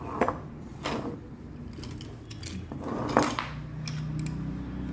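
Metal engine parts and tools clinking as they are handled during a motorcycle engine teardown: three sharp clinks, the loudest about three seconds in, with light scraping between them.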